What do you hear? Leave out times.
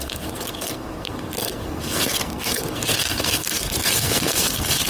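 Plastic parts bags crinkling and rustling in irregular bursts as they are handled and picked through.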